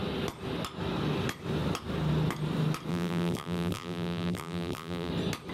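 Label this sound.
hammer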